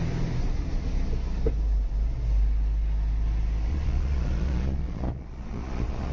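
BharatBenz truck's diesel engine running steadily under way on the highway, with a brief dip in its note about five seconds in before it picks up again.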